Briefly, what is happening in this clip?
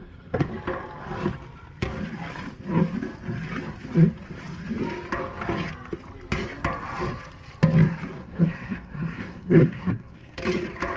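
Rice and water being churned in a large aluminium cooking pot with a long metal paddle, the water sloshing and swirling, with liquid poured in from a plastic jug.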